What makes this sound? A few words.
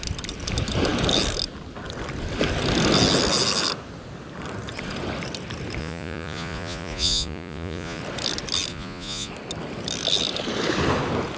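waves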